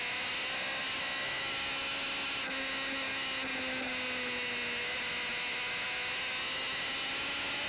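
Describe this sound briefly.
Sport motorcycle engine running hard while being ridden on a race track, its pitch sinking and rising with engine speed, under heavy wind rush on the microphone.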